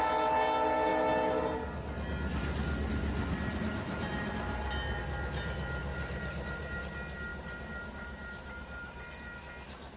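Locomotive air horn sounding a loud multi-note chord that cuts off about one and a half seconds in. Then the low rumble of the GMRC X106 snow plow train plowing past close by, with a few clicks, fading as it moves away.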